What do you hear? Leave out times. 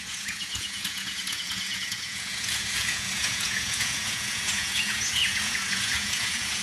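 Motorized toy Thomas the Tank Engine running on plastic track: a steady buzzing whine from its small electric motor and plastic gears as it pulls a train of six cargo cars, with a few sharp clicks from the wheels and couplings passing over track joints.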